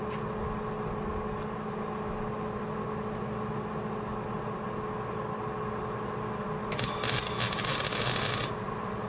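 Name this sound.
welder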